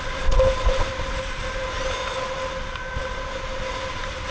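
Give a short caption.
Wind rushing over the microphone of a camera on a flying paraglider, swelling louder in gusts several times, with a steady tone and short rising chirps running through it.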